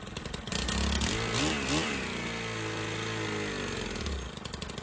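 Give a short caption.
STIHL FS 130 brushcutter's 4-MIX four-stroke engine, freshly reassembled, started cold on the choke.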